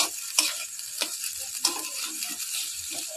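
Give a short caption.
Metal spoon stirring and scraping a spiced mixture around a metal kadai over a gas flame, with irregular clinks and scrapes against the pan over a light sizzle.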